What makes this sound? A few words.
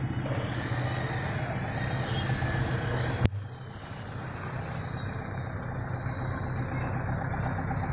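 vehicle engine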